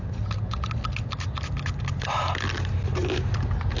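Handling noises: small clicks and taps of plastic packaging and containers, with a short hiss of a breath spray pump about two seconds in, over a steady low hum.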